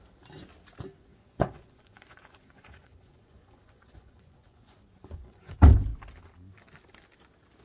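Knocks and thuds of things being handled in a car's boot: a sharp knock about one and a half seconds in and a heavier, deeper thud about five and a half seconds in, with light rustling and bumping between.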